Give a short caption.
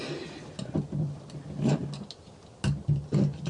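A metal fork prying at a beer bottle's crown cap: irregular sharp clicks and knocks of metal on the cap and glass.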